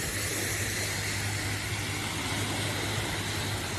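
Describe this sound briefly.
Small waves breaking and washing up a sandy beach.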